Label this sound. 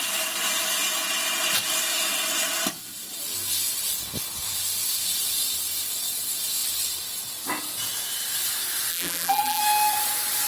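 steam locomotive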